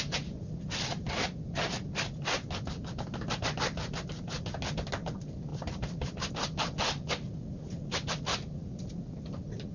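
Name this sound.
card scraping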